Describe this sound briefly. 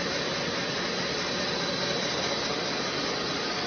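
Steady machinery noise of a running plastic spiral-hose extrusion line.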